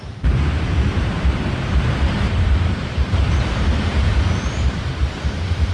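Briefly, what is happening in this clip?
Wind buffeting the camera microphone over a steady rushing hiss, with a few faint high chirps.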